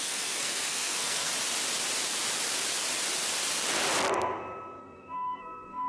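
Small rocket motor firing on a test bench: a loud, even hissing rush that starts abruptly, swells briefly near the end and dies away about four and a half seconds in.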